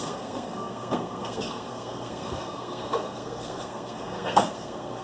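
Light kitchen handling sounds from a vegetable peeler and a potato: a few short knocks and scrapes over steady background noise, the sharpest click about four and a half seconds in.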